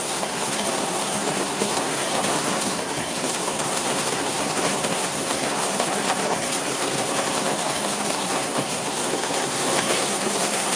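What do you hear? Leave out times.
Heavy rain falling in a loud, steady hiss.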